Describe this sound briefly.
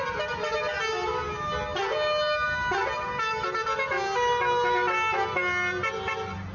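Bus 'basuri' telolet horn, a set of air horns playing a long tune note after note without a break.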